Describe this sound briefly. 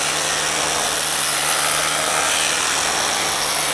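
Angle grinder with a diamond cutting disc sawing into a wooden plank, motor running under load.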